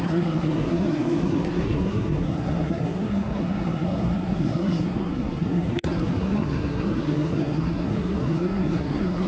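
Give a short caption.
Airliner cabin noise: the steady drone and low hum of the jet engines heard from inside the cabin while the plane taxis at night.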